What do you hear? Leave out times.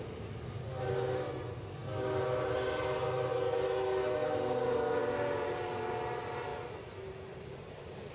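A GE freight diesel locomotive sounds its Nathan K5LA five-chime horn for a grade crossing in several blasts.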